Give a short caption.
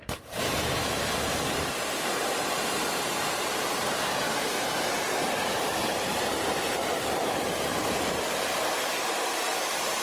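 Kränzle 1122 TST electric pressure washer blasting a steady jet of water onto a car's alloy wheel and tyre, rinsing off loose dirt.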